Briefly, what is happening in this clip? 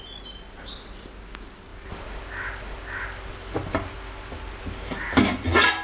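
Aluminium cooking-pot lid clanking against the pot's metal rim.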